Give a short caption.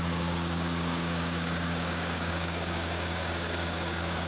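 Seaplane's engines and propellers droning steadily inside the cabin on the landing approach.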